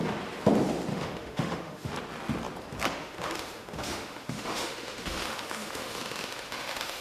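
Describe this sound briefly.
A run of irregular thumps and knocks over a noisy background.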